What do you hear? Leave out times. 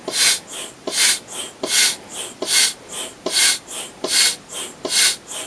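Foot-operated air pump pumping air through its hose into a vinyl beach ball.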